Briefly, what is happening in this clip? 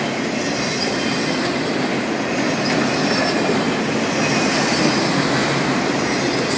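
CN freight train cars rolling past close by: a steady rumble of steel wheels on rail.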